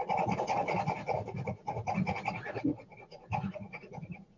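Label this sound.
drawing strokes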